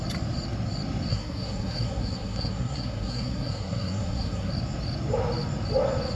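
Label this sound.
cricket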